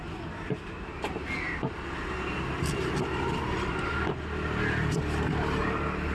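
Heavy curved knife chopping through fish into steaks on a wooden board: sharp, irregular knocks of the blade striking the wood, roughly one or two a second. Under them runs a steady low rumble of road traffic.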